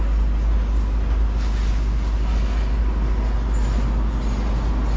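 Steady low rumble under an even hiss of background noise, with no distinct event standing out.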